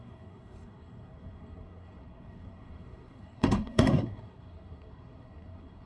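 Two sharp knocks of kitchenware close together about three seconds in, the second with a short ringing tail, over a steady low hum.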